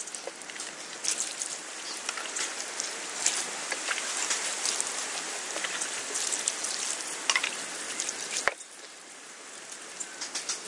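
Wet crackling and pattering as a large tuna is washed by hand: water trickling over the fish and the wet plastic sheet under it while hands rub the flesh. It turns quieter after a sharp tick near the end.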